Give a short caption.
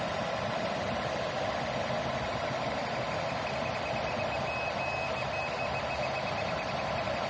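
FDM 3D printer printing. Its stepper motors give short, evenly spaced tones and quick rising-and-falling whines as the print head moves back and forth, over the steady whoosh of the hotend cooling fan.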